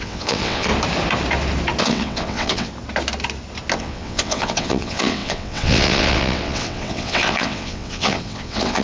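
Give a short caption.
Hands working inside a large-format printer, handling ribbon cables and plastic and metal parts: scattered irregular clicks and knocks, with two longer rustling scrapes, over a low steady hum.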